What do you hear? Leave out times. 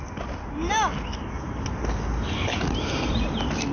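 Scattered sharp plastic clicks and handling sounds of inline skate buckles and straps being undone.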